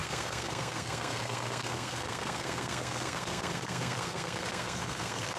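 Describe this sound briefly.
Steady patter of rain.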